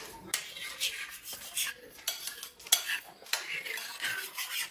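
Metal spoon scraping and clinking against a ceramic bowl of soft maize porridge, in short irregular strokes.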